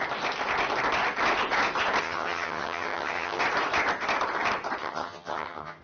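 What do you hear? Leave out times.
Small audience applauding.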